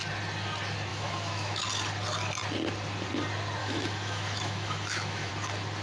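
Crisp crunching of fried sweet potato chips being bitten and chewed: a run of irregular crunches starting about two seconds in, over a steady low hum.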